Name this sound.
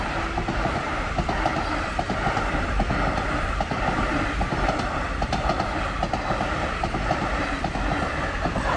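train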